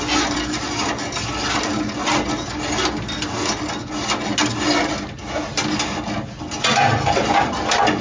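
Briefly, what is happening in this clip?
A steel accelerator cable on a 1962 Volkswagen Type 2 being pushed by hand through its guide tube, scraping and rubbing in irregular strokes with a few sharp clicks.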